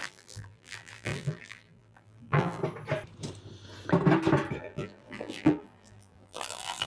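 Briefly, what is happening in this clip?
Quartz and amethyst crystal plates knocking, scraping and clinking against one another and against the inside of a steel drum as they are packed in by hand.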